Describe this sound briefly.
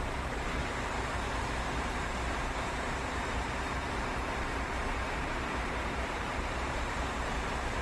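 Steady, loud low drone with a rushing noise over it from a ferry's engines, heard on the enclosed vehicle deck.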